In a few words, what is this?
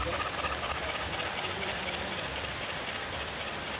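machinery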